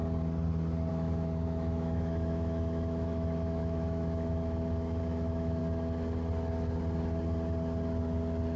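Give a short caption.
Cessna 150's four-cylinder Continental O-200 engine and propeller running steadily in flight, heard from inside the cabin. It makes a constant, unchanging drone.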